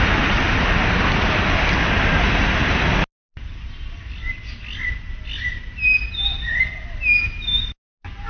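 Steady crowd and hall noise of a busy railway station concourse, cut off suddenly about three seconds in. Then birds chirping, with short whistled notes and quick rising and falling calls, several a second.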